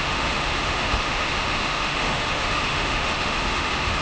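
Steady low hiss of background noise with a faint high, steady tone running through it, and no distinct sounds.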